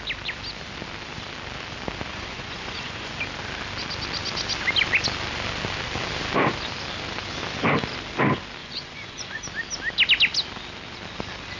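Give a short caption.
Small birds chirping in short, rapid runs of notes over a steady background hiss.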